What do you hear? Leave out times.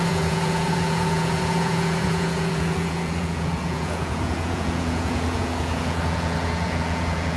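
Okuma Captain L-470 CNC lathe running.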